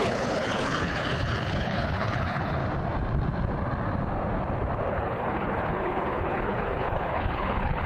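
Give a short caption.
Jet engine roar from F-22 Raptor fighters: first a loud, full-range flyby with a falling, sweeping tone.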